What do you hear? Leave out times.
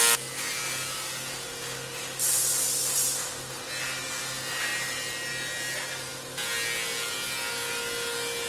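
Woodworking machine running with a steady hum, its cutter head biting into a wooden board in several loud bursts of cutting noise.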